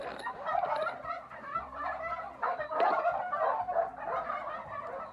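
Domestic turkeys gobbling, several rapid warbling calls overlapping almost without a break, with one sharp knock about two and a half seconds in.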